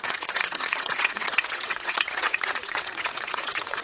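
A crowd of spectators applauding, many hands clapping steadily.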